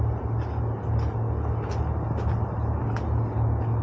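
Low rumble of wind buffeting the microphone, with a few irregular footsteps on a sandy dirt trail.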